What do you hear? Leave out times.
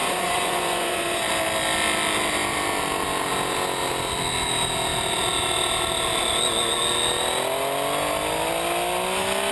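Triumph Street Triple's 675 cc three-cylinder engine heard onboard at track pace, its pitch rising and falling with the throttle.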